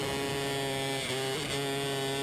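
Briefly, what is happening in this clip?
270-class micro sprint car engine heard from onboard, racing on a dirt oval.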